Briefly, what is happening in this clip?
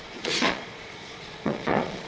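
Bamboo steamer tiers clunking as the upper basket of vegetables is lifted off the lower one and set down on the counter: three short hollow wooden knocks.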